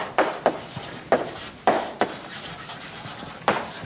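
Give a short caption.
Chalk writing on a blackboard: about a dozen short, sharp taps and brief strokes at an irregular pace as a phrase is written out by hand, with quiet gaps between.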